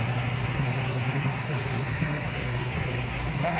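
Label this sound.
truck engine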